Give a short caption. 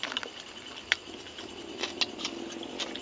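Close-miked mouth sounds of a person eating grilled fish and rice by hand: irregular sharp smacks and wet clicks while chewing, over a steady faint background.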